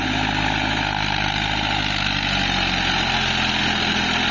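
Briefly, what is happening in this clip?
Massey Ferguson 290 tractor's diesel engine running steadily under load as the tractor works on cage wheels through flooded paddy mud.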